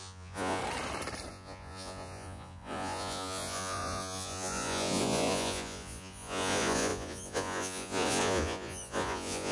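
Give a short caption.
ZP1007 RC crawler driving over loose stones, gravel and dry leaves, its tyres crunching and clattering on the rocks with the motor running.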